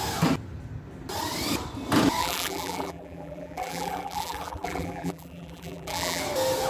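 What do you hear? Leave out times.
Corded electric drill-driver driving screws to fix corner bead along the edges of gypsum board, in short runs of motor whine broken by abrupt gaps.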